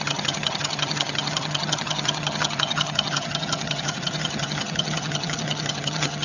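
Domestic sewing machine running steadily at speed in a fast, even rhythm, its needle stitching through two layers of denim while an overlock presser foot's side blade trims the fabric edge.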